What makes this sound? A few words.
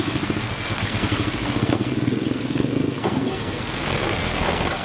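frying oil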